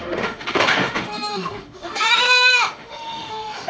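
Goat bleating: one loud, drawn-out bleat about two seconds in that rises and falls in pitch and lasts under a second, with a fainter bleat just before it.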